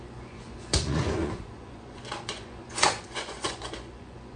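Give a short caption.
Kitchen knife cutting and peeling a raw squash on a wooden cutting board: irregular sharp knocks and scrapes of the blade.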